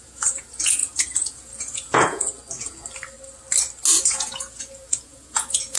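A wooden spoon stirring soup in a stainless steel pot: soft sloshing of liquid with scattered clicks and knocks of the spoon against the pot, the sharpest near the end.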